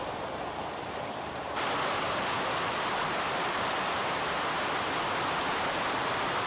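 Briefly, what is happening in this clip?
River water pouring over a concrete weir and splashing into the pool below: a steady rush.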